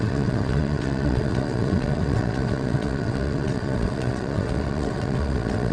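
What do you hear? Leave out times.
Steady low rumble of a car's engine and tyres heard from inside the cabin through a dashcam's built-in microphone as the car moves slowly.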